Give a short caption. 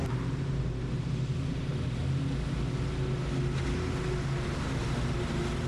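Petrol lawn mower engine running steadily under load while cutting thick grass.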